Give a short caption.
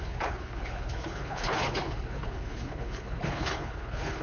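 Room noise: a steady low hum with a few scattered knocks and clicks.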